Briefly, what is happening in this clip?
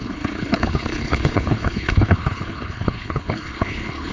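Husqvarna dirt bike engine running and changing pitch as it is ridden along a rough trail, with frequent knocks and rattles from the bike jolting over the ground.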